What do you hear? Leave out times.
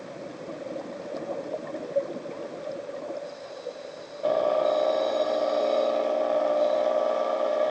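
Underwater sound through a camera housing: scuba regulator breathing and bubbles, rising and falling in patches over a steady low hum.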